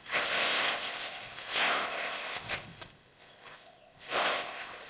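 Clearing brush around a spiny muta plant by hand and blade: about five irregular swishing, rustling blows into its stiff leaves and the dry leaf litter, the sharpest one near the end.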